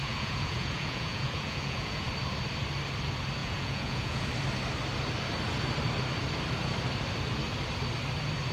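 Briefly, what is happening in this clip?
Distant jet aircraft.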